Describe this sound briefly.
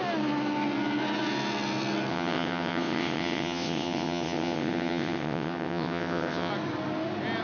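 Several UTV race engines running hard together, their pitch climbing and falling as they rev and shift.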